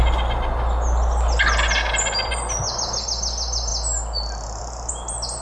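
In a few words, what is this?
turkey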